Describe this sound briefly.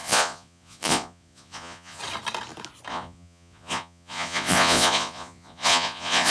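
Plastic DVD cases being handled: snapping open and shut and knocking against each other, in a string of sharp clicks and short clattering bursts with brief pauses between them.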